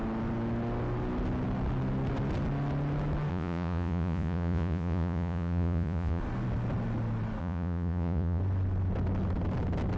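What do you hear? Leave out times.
Citroën Saxo competition car's engine heard from inside the stripped cabin, loud. It runs steadily at low revs.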